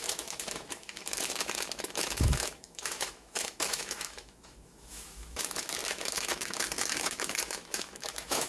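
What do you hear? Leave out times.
Clear plastic packaging bags crinkling as bagged scrunchies are handled and laid out, in irregular bursts with short pauses.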